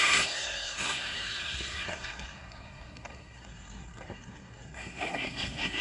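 High-pitched whine of an RC truggy's .28 nitro engine at high revs. It fades as the truggy drives off, with the pitch dropping on short throttle lifts. About five seconds in it grows louder again, with quick rising and falling revs.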